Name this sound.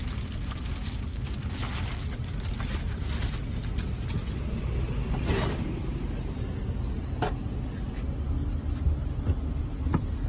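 traffic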